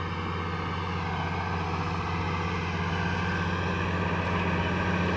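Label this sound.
tractor engine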